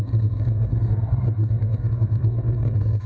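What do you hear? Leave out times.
Steady low rumble of road vibration and wind picked up by a handlebar-mounted GoPro Hero 2 as the bicycle rides over wet city streets in traffic.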